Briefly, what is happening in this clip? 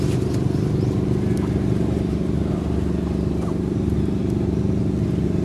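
A steady low mechanical hum, like an engine or motor running at an even speed, with a few faint sharp clicks.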